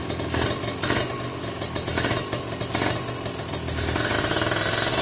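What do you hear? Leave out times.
Kawasaki Ninja 150 RR's two-stroke single engine revved through an RC3 aftermarket silencer: several short throttle blips.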